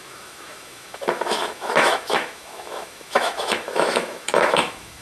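Wooden chess pieces clicking and scraping against each other and the board as a cat paws at them. The sounds come in several short clusters of clicks, starting about a second in.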